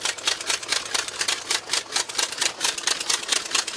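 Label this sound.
bulldozer engine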